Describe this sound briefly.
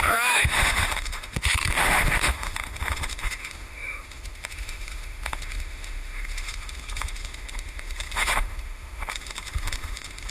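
Low, steady rumble of wind buffeting the camera's microphone as the boat runs.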